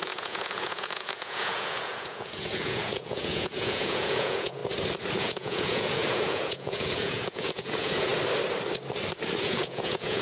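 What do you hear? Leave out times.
Aerial fireworks shells bursting in a rapid, continuous barrage.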